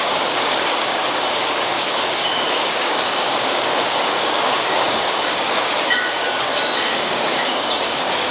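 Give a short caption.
Heavy rain falling steadily on a yard and wet street, an even hiss.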